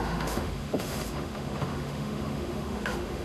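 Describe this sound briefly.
Scattered clicks and knocks from handling a mini sewing machine's styrofoam packing and its power adapter cord.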